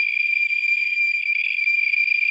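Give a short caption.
Thermo Scientific RadEye B20 survey meter's beeper sounding for each count over a uranium-oxide-glazed plate.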